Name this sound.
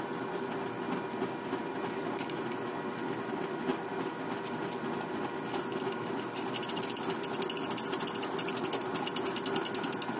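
ratchet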